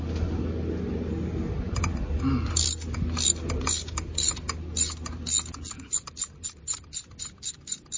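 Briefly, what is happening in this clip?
Ratchet wrench clicking as its handle is swung back and forth on a long extension and 14 mm spark plug socket, loosening a spark plug.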